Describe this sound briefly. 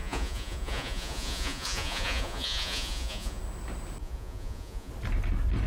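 Disposable gloves being pulled onto the hands, crinkling with several sharp snaps.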